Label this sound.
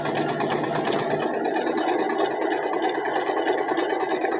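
sewing machine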